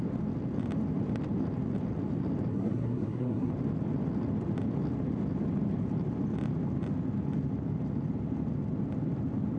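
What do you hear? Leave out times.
Cabin noise of an Airbus A330 during its takeoff roll and lift-off: the engines at takeoff power make a steady, loud, low rumble, with a few faint clicks along the way.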